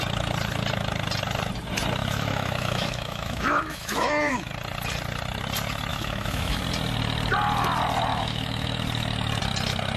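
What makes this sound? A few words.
cow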